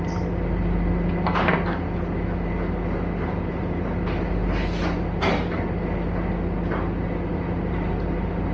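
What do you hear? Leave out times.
Eating at a table: scattered light clicks and knocks of hands and utensils on disposable food trays, over a steady low hum in the room.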